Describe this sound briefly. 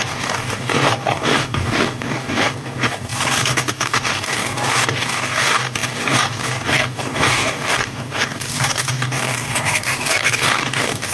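Thick, flaky freezer frost in a clear tub being scraped and broken up, a dense, continuous run of crackling, crunching scrapes over a steady low hum.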